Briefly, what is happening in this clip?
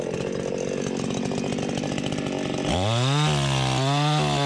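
Two-stroke chainsaw cutting through logs.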